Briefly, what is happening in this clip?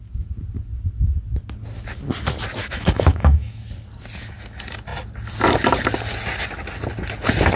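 Handling noise of a phone camera: cloth rustling and scraping over the microphone, with several knocks.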